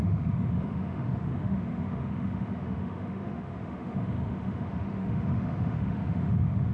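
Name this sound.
wind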